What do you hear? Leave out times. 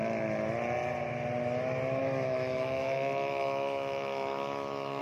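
Racing speedboat's engine running at high revs at speed, a steady high drone whose pitch wavers slightly.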